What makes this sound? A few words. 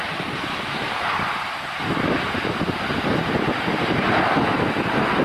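turboprop airliner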